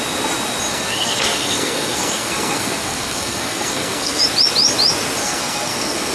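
Wild birds chirping over a faint outdoor hiss and a thin steady high tone. A short run of chirps and a single sharp click come about a second in. Near the middle, a quick series of four or five rising chirps is the loudest sound.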